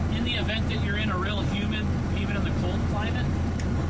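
Steady low hum of the ARGO Sasquatch XTX's engine running, heard inside the closed cab, with a man talking over it.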